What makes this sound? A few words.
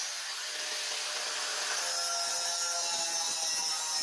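angle grinder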